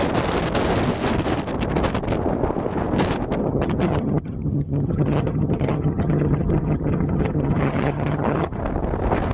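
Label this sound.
wind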